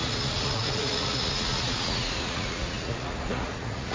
Traffic Sound, Walking through the market